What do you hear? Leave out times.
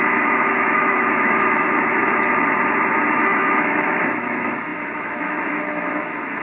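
AM broadcast-band audio from an SDRplay RSP2 receiver running CubicSDR, tuned across the band.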